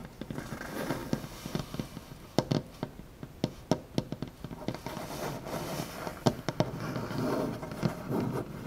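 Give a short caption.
Fingernails and fingertips tapping and scratching on a wooden butcher-block tabletop: quick, irregular taps mixed with stretches of nail scratching on the wood.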